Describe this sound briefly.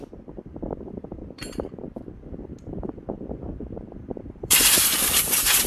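Aerosol cleaner spraying into the CVT housing in repeated hissing bursts.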